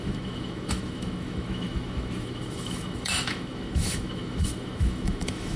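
A hand rubbing and sweeping across a sketchbook page, giving a few short sharp rustles and knocks, the loudest a little past the middle. A steady low hum runs underneath.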